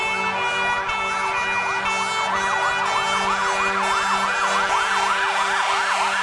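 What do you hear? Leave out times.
Fire engine siren on a fast yelp.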